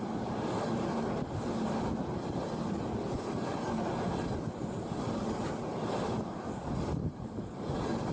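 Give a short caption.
Container wagons of a freight train rolling past at close range.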